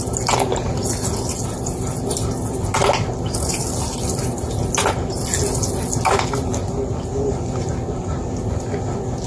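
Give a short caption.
Juice squirted from a plastic squeeze bottle into a plastic bowl of seafood.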